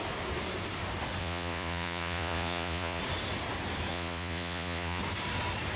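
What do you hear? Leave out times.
A loaded coal train's hopper cars rolling past with a steady rumble, wheels clacking over the rail joints, and wheel squeal at times.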